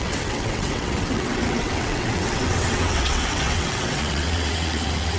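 A motor vehicle's engine running with a low steady hum that gets louder about four seconds in, over steady background noise.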